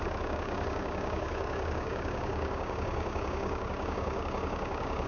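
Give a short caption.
Yamaha FC27's turbocharged inboard engine idling steadily, heard close up from the open engine compartment.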